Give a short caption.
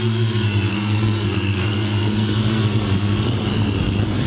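Syma X6 quadcopter's electric motors and propellers buzzing in flight, heard close up from the camera on its body.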